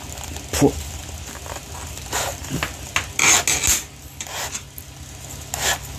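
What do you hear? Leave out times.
Leather glove web and lace being handled while relacing: a few short scrapes and knocks.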